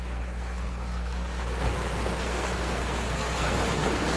頭城鎮龜山里, Yilan County - Rocks and waves
Sitting on the rocks, Rocks and waves, Sound of the waves, Very hot weather
Zoom H6+ Rode NT4
Toucheng Township, Yilan County, Taiwan